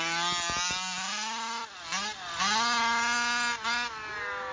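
6S brushless electric RC car's motor and drivetrain whining at speed, the pitch climbing and holding, dipping briefly twice as the throttle is eased, then sliding down near the end as the car slows.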